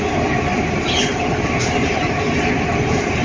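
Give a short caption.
Steady mechanical drone of a broiler chicken house with a large flock of broiler chickens chirping over it, and a few sharp ticks now and then.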